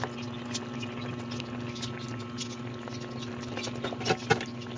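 Tilapia simmering in coconut milk sauce in a pan: scattered small pops and crackles of the bubbling sauce over a steady low hum, with two sharper clicks near the end.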